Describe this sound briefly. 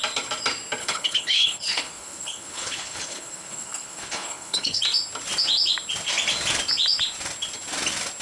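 Goldfinches of the large major subspecies twittering in short bursts of high chirps, with wing flutters as they flit between perches.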